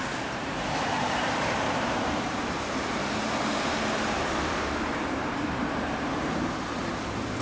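A road vehicle passing on the street: its tyre and engine noise swells about half a second in and fades away near the end.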